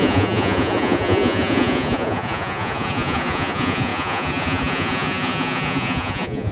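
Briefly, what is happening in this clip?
Motorcycle engine of a passenger tricycle (motorcycle with sidecar) running steadily while riding, with road and wind rush.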